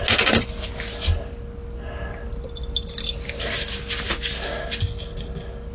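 A bottle and its cap are handled with a sharp click, then a small amount of liquid is poured into a small glass jar. Near the end a brush is dabbed and stirred in the jar with light clicks against the glass.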